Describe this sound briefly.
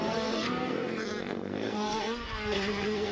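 Several dirt bike engines revving, their pitch climbing and dropping over and over as the riders accelerate, let off and shift.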